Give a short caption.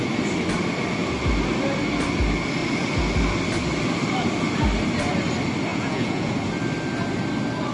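CRH high-speed electric train pulling into the platform and rolling past at low speed.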